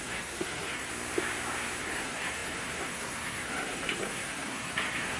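Office background: scattered light clicks and taps over a steady low hum.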